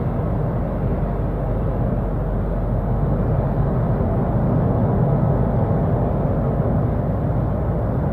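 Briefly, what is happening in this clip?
Continuous deep rumbling of the Cumbre Vieja volcano's lava-fountaining eruption, steady with slow swells in loudness.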